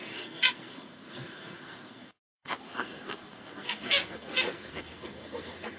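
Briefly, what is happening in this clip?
Squeaker inside a plush dog toy squeezed by a Labrador's jaws.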